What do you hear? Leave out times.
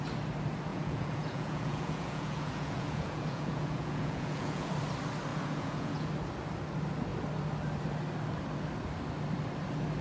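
Fire engine's diesel engine idling steadily.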